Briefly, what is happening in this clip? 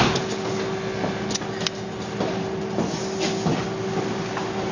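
Dental slow-speed handpiece with a latch-type contra-angle and prophy cup running: a steady whine with a few clicks of handling.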